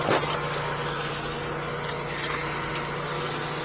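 Steady hum of an idling engine or motor running nearby, with one short sharp knock about a third of a second in.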